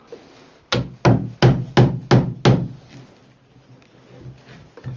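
Six quick hammer blows, about three a second, on a metal bar set against old timber to lever it off the framing inside a wooden boat's hull; a few fainter knocks follow near the end.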